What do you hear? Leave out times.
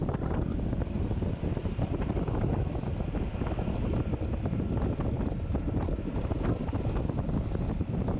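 Loud, steady wind rush on the microphone of a motorcycle being ridden, with the motorcycle's running engine blended in underneath.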